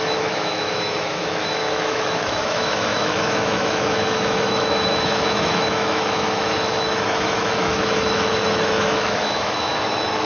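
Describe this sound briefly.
Bagless upright vacuum cleaner running steadily on carpet, a constant rushing motor noise with a thin high whine.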